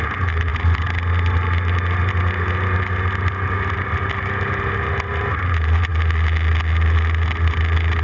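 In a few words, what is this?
wind noise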